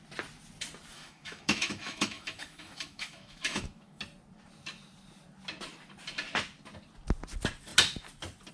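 Scattered metal clanks and knocks of hand tools being handled as a pry bar is fetched and brought to a bench vise, the sharpest knocks about seven seconds in, over a low steady hum.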